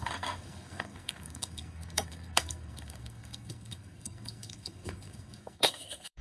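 Black kitten biting and chewing at a dangled string: small scattered clicks and taps at irregular intervals over a low hum, with a brief louder scratchy noise near the end.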